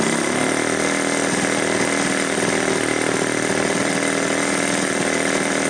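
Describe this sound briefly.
Engine of a 40% scale Yak-54 RC model plane idling on the ground, steady.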